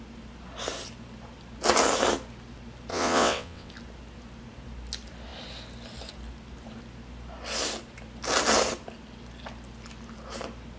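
A person slurping instant noodles off chopsticks in several short slurps, the loudest about two seconds in and again about three-quarters of the way through.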